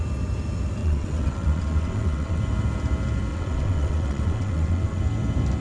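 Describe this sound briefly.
Bombardier CRJ-200 jet engines at takeoff power, heard from inside the cabin during the takeoff roll.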